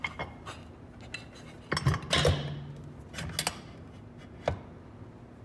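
Metal clicks and clinks as the cover of a snowmobile drive clutch is set onto the sheave and turned into place by hand. The loudest is a clank about two seconds in that rings briefly, followed by a couple more clinks.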